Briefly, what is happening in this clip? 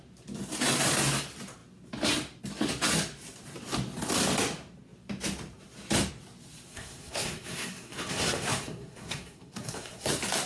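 Cardboard shipping box being cut open with a utility knife and its flaps handled: an irregular run of scrapes, rustles and knocks of cardboard.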